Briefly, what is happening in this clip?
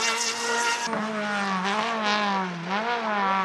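A rally car's engine at high revs.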